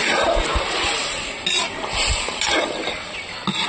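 Metal ladle stirring a simmering curry in a steel wok, with a few scrapes and knocks of the ladle against the pan over a steady sizzle.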